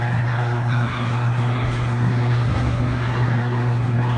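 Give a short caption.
Craftsman 1/2 horsepower chain-drive garage door opener running as it closes the door.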